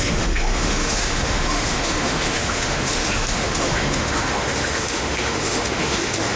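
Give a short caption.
Steady rain with scattered sharp drop ticks, and rolling thunder.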